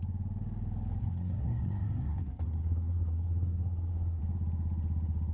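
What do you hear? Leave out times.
Tuktuk's small engine running steadily under way, heard from the driver's seat along with road noise.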